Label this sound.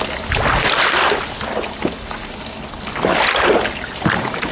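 water lapping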